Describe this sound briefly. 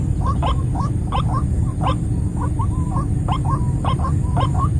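White-breasted waterhen calling.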